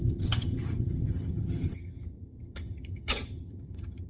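A metal belt buckle clicks and clinks a few times as a belt is undone. About three seconds in, a short sharp rip comes from a strip of clear adhesive tape being pulled off.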